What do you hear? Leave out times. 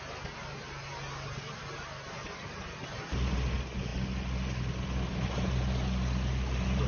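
A boat engine running steadily at low revs.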